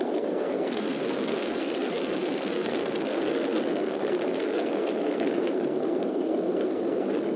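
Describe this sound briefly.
Steady rain falling around an outdoor nest-camera microphone, an even hiss.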